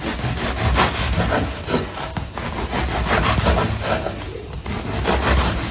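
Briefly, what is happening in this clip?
A knife sawing through a crusty day-old loaf on a wooden cutting board, slicing it into rounds with repeated back-and-forth strokes.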